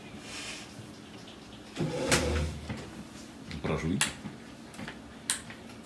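Brief indistinct vocal sounds, about two and four seconds in, with a few light clicks.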